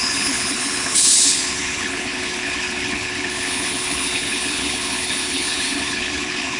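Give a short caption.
CNC router with a 9 kW air-cooled automatic-tool-change spindle, running through a tool change over the steady hum of its vacuum table pump.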